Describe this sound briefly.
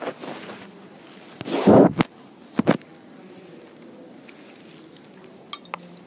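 Brief handling noises in a pause between words.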